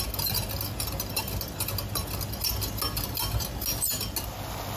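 A utensil clinking and tapping against the side of a glass Pyrex measuring jug while stirring a thin liquid sauce: quick irregular clicks that stop about four and a half seconds in.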